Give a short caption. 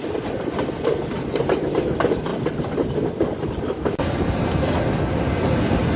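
Passenger train running at speed, heard from an open carriage doorway.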